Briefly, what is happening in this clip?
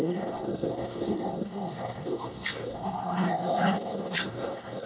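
Crickets and other night insects chirping: a continuous high trill with an evenly pulsing chirp beneath it.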